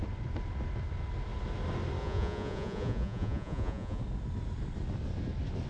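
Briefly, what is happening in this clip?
Ducati Multistrada 1260 Pikes Peak's L-twin engine being ridden hard, its pitch climbing again and again as it accelerates out of bends and falls back, over a steady rush of wind on the microphone.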